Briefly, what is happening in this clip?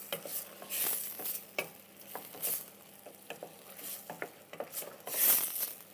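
A wooden spoon stirring tomatoes, mirepoix and tomato paste frying lightly in a stainless steel pot, with irregular scraping swishes and sizzling.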